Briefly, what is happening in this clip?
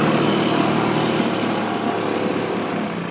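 Tractor engines running.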